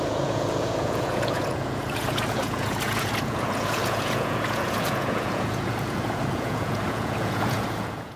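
Jet boat engine running steadily on the river, with water and wind noise and some crackling over it, fading out near the end.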